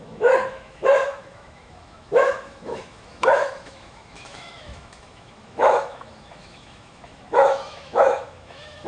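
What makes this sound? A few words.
dog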